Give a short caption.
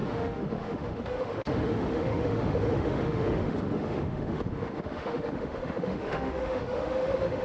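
Storm wind and heavy seas heard from a ship's deck: a loud steady rushing and rumbling with a constant drone under it, broken by a few sharp knocks as waves break over the bow.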